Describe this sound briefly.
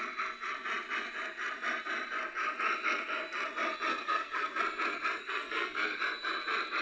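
Live-steam F-scale model of Rio Grande steam locomotive No. 490 running along the track with a rapid chuffing exhaust and steam hiss, its wheels rolling on the rails.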